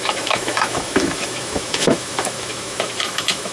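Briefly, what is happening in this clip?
Hard plastic and metal clicks, clacks and rattles of a replica optic and its mount being fitted onto an airsoft rifle's top rail.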